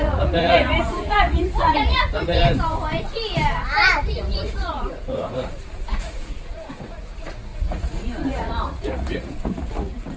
Chat, Tourist, Tourist Scenic Area, At the lake
Sony PCM D50+ Soundman OKM II